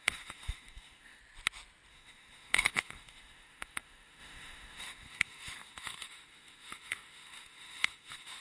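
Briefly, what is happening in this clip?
Irregular clicks, knocks and rubbing from a GoPro in its waterproof housing swinging on a neck cord against the walker's body with each step. Beneath them is a steady hiss of wind and surf.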